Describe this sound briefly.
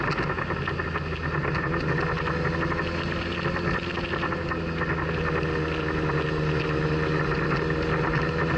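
Motorcycle engine under way.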